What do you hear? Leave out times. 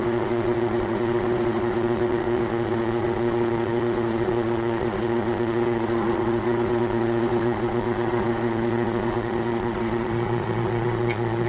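Drill press motor running with a steady hum, with a few faint ticks from the machine being worked.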